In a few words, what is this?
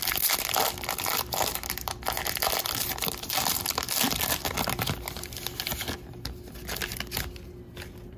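card pack wrapper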